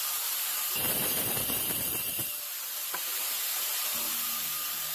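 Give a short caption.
Handheld angle grinder cutting through a ceramic floor tile. It runs in several short cuts with brief breaks between them.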